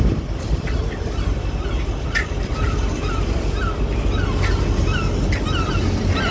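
Birds calling: many short, repeated chirping calls over a steady low rumble.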